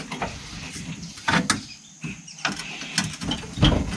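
Metal clunks and rattling from the subframe of a stripped 1968 Dodge Charger being worked loose by hand above a floor jack: a few separate knocks, the loudest near the end.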